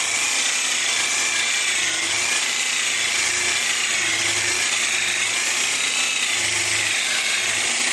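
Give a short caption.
Electric sander running with its pad pressed against the oxidized fiberglass gelcoat of a sailboat hull, its motor pitch wavering as the pressure changes.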